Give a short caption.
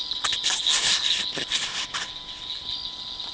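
Steady, high-pitched night chorus of calling insects.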